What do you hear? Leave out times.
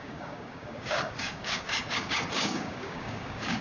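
Makita cordless impact driver driving screws into a pine box.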